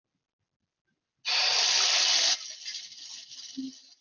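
Bathroom sink mixer tap turned on: silence, then about a second and a half in the water comes on with a loud gush into the washbasin for about a second, settling to a quieter steady stream.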